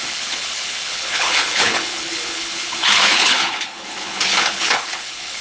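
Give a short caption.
Veal shanks and vegetables frying in a stainless steel sauté pan on a gas burner: a steady sizzle with scattered sharp crackles and pops.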